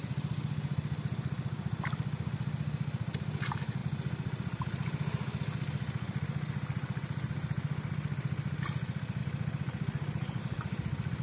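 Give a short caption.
Small engine of an irrigation water pump running steadily at a distance, a constant low drone. A few faint clicks now and then.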